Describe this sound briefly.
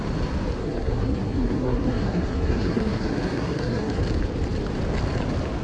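Wind buffeting the microphone: a loud, steady, rumbling rush with no breaks.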